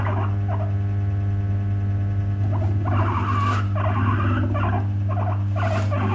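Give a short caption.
Guinea pigs calling in a fast, broken run of short chattering and rumbling sounds with scattered sharp clicks.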